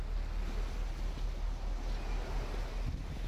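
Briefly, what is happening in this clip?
Wind buffeting the microphone over a steady rush of sea water, loud and gusty.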